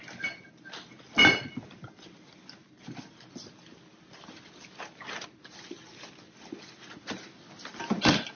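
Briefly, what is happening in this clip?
Artificial fall leaf garlands rustling as they are pulled out of a clear plastic storage bin, with sharp clatters and knocks of things against the plastic.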